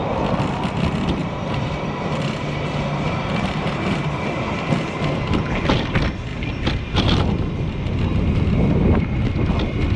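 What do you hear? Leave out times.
A bicycle rolling over brick pavers: a steady rumble with a constant fine rattle of clicks from the tyres on the bricks and the bike shaking over them.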